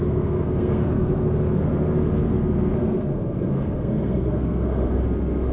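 Semi-truck engine running on the road with tyre and road noise, a steady low drone. About two and a half seconds in, a steady hum drops out and the low engine note changes.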